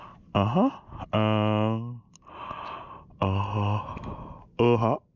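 A man's muffled, closed-mouth vocal sounds, made while he holds a camera in his teeth: four wordless hums or grunts, the second one long and held, with a breath between.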